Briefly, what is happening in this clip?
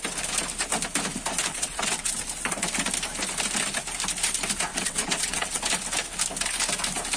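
Hail drumming on a car's roof and windscreen, a dense clatter of countless small impacts heard from inside the car.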